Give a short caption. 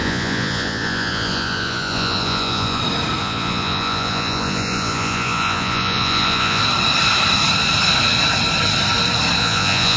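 B-2 Spirit stealth bomber's four General Electric F118 turbofan engines running at taxi power: a high whine over a steady rumble.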